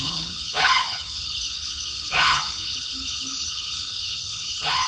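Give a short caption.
Steady outdoor chorus of frogs and insects calling.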